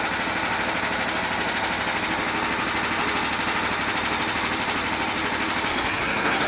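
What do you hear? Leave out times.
Heavy engine-driven machinery running steadily at the sulfur transloading site, with a fast, even rattle and a strong hiss.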